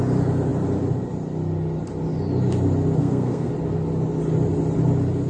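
A steady low hum made of several even low tones, with two faint small clicks about one and a half and two and a half seconds in.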